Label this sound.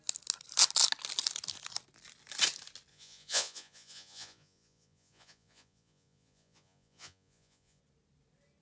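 foil wrapper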